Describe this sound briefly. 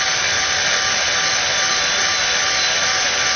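Cordless drill spinning a brush against soapy car exhaust tips, running with a steady whine.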